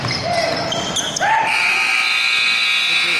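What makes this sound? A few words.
buzzer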